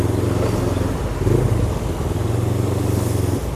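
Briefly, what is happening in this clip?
Honda CBF500 motorcycle's parallel-twin engine running at low speed in traffic, with road and wind noise.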